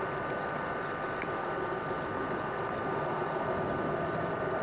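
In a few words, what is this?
freight train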